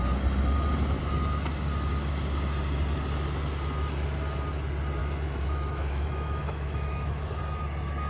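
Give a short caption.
A heavy earthmoving vehicle's reversing alarm beeps repeatedly over its loud diesel engine.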